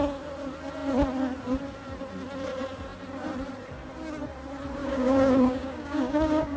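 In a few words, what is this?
honey bee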